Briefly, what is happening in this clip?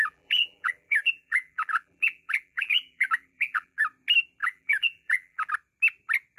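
Yellow-vented bulbul (trucukan) singing in the fast, unbroken 'ngropel' style.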